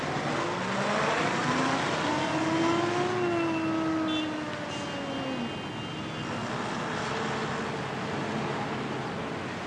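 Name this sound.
traffic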